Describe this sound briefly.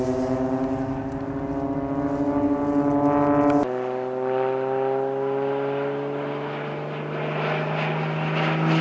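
Propeller engines of Extra 300 aerobatic aircraft droning in display flight.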